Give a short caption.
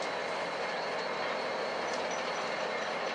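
Diesel freight locomotives, an EMD SD70M-2, a GE ES44DC and an EMD SD70MAC, running slowly with their engines and cooling fans going, under a steady high whine.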